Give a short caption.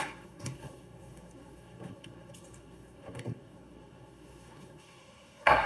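Kitchen handling sounds: scattered knocks and clatters of a can, a grater and cookware.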